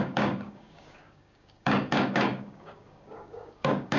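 Woodcarver's chisel driven into wood by mallet blows: seven sharp knocks in groups of two or three, about two seconds apart, each with a short ring.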